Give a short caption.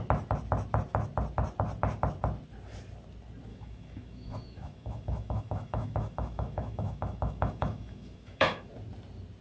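Black colour pencil shading on drawing paper.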